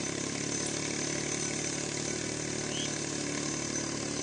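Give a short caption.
VST Mitsubishi mini tractor running steadily with its mounted mist sprayer working: an even engine drone with a high steady whine over it.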